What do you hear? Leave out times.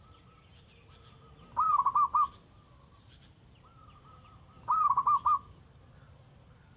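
Wild zebra dove calling.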